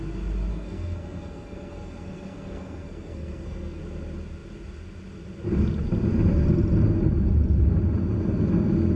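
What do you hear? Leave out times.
Lobster boat's engine running steadily under way, a low rumble with a few faint clicks.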